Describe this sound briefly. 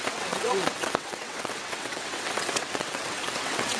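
Steady rain falling, with many small drop impacts ticking through it.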